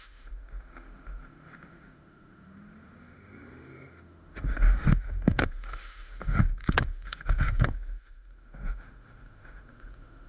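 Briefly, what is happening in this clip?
Sandboard scraping and plowing through loose desert sand while being towed, with sand and wind rushing over the board-mounted camera.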